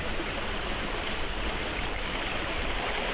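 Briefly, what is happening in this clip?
A small rocky forest stream running over low cascades, a steady rush and splash of water.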